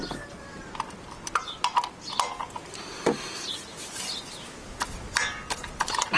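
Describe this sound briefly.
Combination wrench on a Kubota M59 tractor's oil-pan drain bolt as the bolt is worked loose: a string of light metal clicks and clinks.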